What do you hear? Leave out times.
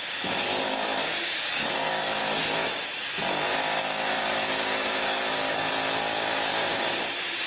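Electric demolition hammer with a chisel bit chipping up old ceramic floor tiles.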